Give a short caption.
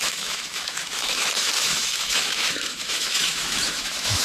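Irregular close rustling and crinkling, with small crackles scattered through it.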